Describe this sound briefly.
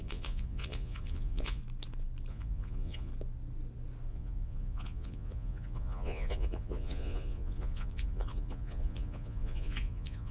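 Cooked crab shell being broken and picked apart by hand: a steady run of small crackles and clicks, with a few sharper cracks.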